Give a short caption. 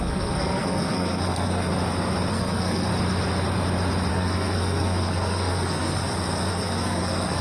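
Sea waves washing on the shore.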